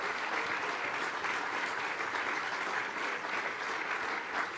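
An audience applauding, a dense, steady clatter of many hands clapping.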